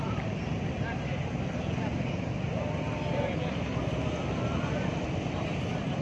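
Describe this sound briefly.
Large tour buses' diesel engines running as they manoeuvre, a steady rumble under the voices of the watching crowd.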